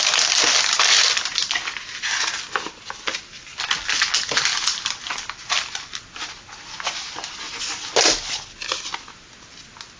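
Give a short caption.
Plastic packaging, a folded paper leaflet and a frosted PEVA shower curtain liner crinkling and rustling as they are handled.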